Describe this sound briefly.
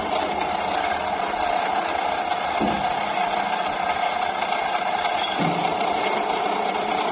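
Pillar drill press motor running steadily with a constant whine while drilling a hole through a flat steel bar, with a few light knocks.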